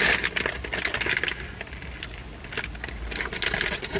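Paper sandwich wrapper crackling and the crust of a bread roll crunching as it is bitten and chewed. It comes as a run of small, irregular clicks and rustles, busiest at the start.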